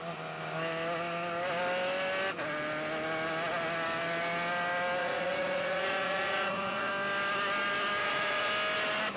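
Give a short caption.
Spec Racer Ford's four-cylinder engine at full throttle, heard from the open cockpit.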